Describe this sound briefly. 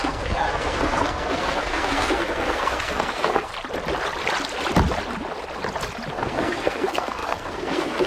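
Water rushing and splashing around a kayak running small rapids, with a couple of sharp knocks and wind on the microphone.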